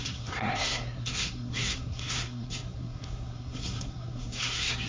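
A metal tablespoon scraping and tapping as dry sift is scooped off paper and into a 25-micron rosin filter bag: a run of soft, short, uneven scrapes and rustles. A faint steady low hum lies underneath.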